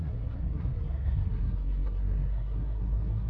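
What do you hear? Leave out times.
Caterpillar C15 twin-turbo diesel of a semi-truck heard from inside the cab, running with a deep, steady drone as the truck pulls away under a heavy load of poles. The engine note dips briefly a few times.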